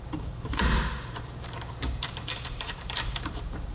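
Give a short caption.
Scattered clicks and light metal knocks as a motorcycle's front brake caliper is worked into place over the rotor and its mounting bolts are handled by hand.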